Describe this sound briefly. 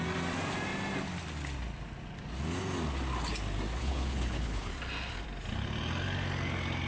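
Lada Niva engine revving hard again and again as it churns through deep mud and water, its pitch climbing and falling with each push.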